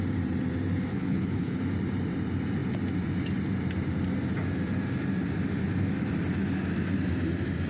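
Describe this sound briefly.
Sumitomo SH300 hydraulic excavator's diesel engine running steadily while it digs.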